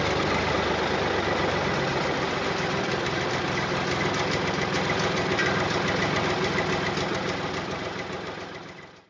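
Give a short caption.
Tractor engine running steadily.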